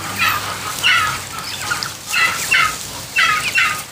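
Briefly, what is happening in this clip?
Chickens calling.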